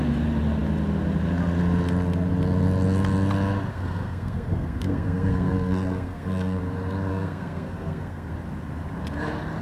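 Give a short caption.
A car's engine driven hard, revving up and dropping back again and again as it accelerates and slows through a tight cone course, its pitch rising and falling with each burst.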